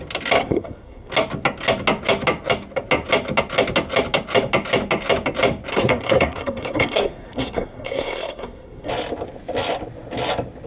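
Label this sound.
ratchet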